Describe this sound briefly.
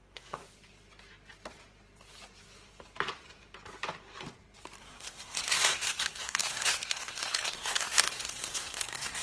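Paper packaging crinkling and rustling as it is handled and pulled aside to unwrap items in a box.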